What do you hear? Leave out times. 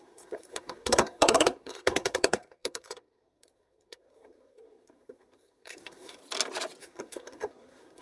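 Hand tools knocking and clinking against brass expansion-valve fittings as they are taken apart to get the springs and pins out. The knocks come in short clusters of sharp metal strikes.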